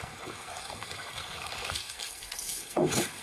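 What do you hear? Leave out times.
Water trickling and lapping around a small boat.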